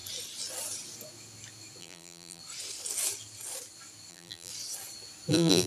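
A person slurping noodles from a bowl of meatball soup in several short sucking pulls, with light clinks of fork and spoon against the bowl. Near the end comes a short loud voiced sound that falls in pitch.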